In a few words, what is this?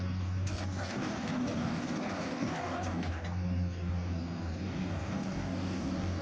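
excavator engine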